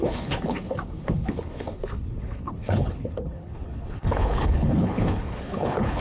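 Fishing line hissing off a spinning reel's spool during a cast for about two seconds, followed by irregular knocks and water lapping against a small boat's hull.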